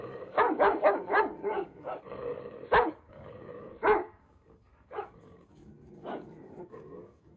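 Puppies yipping and barking in short calls: a quick run of about five, then two louder single barks, then a few fainter ones that trail off near the end.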